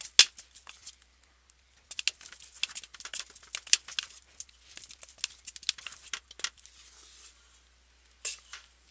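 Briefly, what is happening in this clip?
Plastic slotted spatula scraping and knocking against a metal pot while stirring sticky melted marshmallows. It comes in irregular clusters of sharp scrapes and clicks, with short pauses between strokes.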